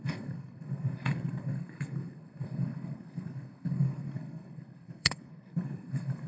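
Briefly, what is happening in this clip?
Scattered sharp clicks, about fifteen at uneven intervals, over a steady low background rumble. The clicks are typical of a computer mouse being clicked.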